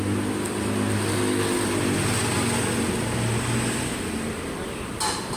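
A motor vehicle's engine running as it passes, its hum and tyre hiss swelling to a peak about one and a half seconds in and then easing off. Near the end come two sharp clicks about half a second apart.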